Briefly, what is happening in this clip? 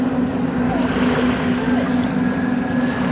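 Steady low hum of the BC Ferries MV Salish Orca's engines and propulsion as the ferry pulls away, with two brief whooshes over it.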